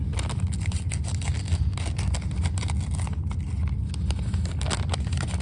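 Paper mailer and packing paper being torn open and handled, rustling and crinkling in irregular crackles, over a steady low hum.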